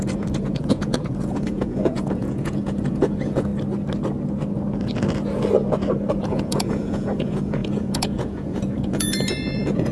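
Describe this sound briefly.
Close-miked hand eating of biryani: fingers mixing and scooping rice on a plate, and chewing, as scattered small clicks and scrapes over a steady low hum.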